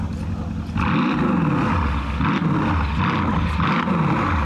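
Brabus 650's 5.5-litre twin-turbo V8 (Mercedes-AMG S63 Convertible) idling, then revved on the spot in about four quick blips from about a second in, each rising and falling in pitch.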